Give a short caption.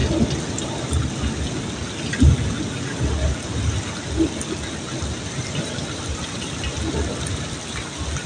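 Steady rain falling and splashing, with scattered sharp taps of drops close by.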